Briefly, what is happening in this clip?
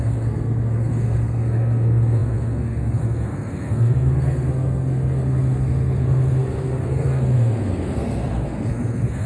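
A boat's engine runs at speed over choppy wake-filled water, a steady drone with wind and rushing water.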